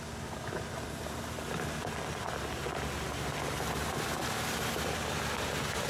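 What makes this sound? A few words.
vehicle water splash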